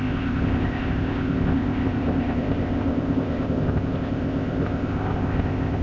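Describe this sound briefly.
Outboard motor of a small open fishing boat running steadily at cruising speed, under a continuous rush of water and wind.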